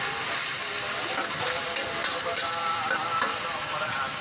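Noodles and vegetables frying on a hot steel griddle and in a wok, with a steady sizzle. A quick series of sharp metal clinks, a spatula striking the pan, comes between about one and three seconds in.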